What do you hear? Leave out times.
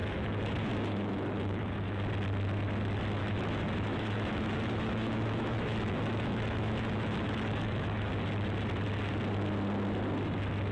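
Dynam Super Cub RC model plane's electric motor and propeller running steadily in flight, a low hum under heavy wind rush on the onboard camera's microphone, very loud and distorted, its pitch wavering slightly with throttle.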